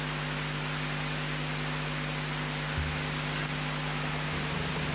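Steady low electrical hum with a faint high hiss; a soft low thump about three seconds in and a few fainter ones near the end.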